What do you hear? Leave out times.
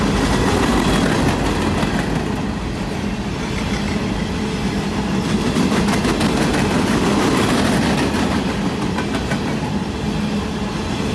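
Coal hopper cars of a CSX coal train rolling past at trackside, loud and steady. The steel wheels make rapid clicks on the rails over a continuous rumble.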